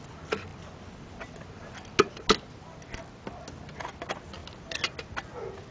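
Light metal camping cookware clinking and knocking as it is handled: the Esbit cookset's pot and folding wire handles tapping against a titanium MSR Titan Kettle. Scattered sharp clicks, a quick cluster about two-thirds through, and a short rattle near the end as the pot is set down.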